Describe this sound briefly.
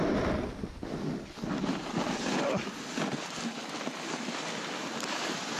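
Wind buffeting the microphone.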